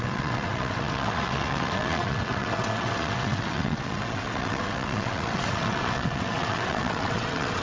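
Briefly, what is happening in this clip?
Heavy road-construction machinery running steadily, with faint high-pitched whines coming and going over the engine noise.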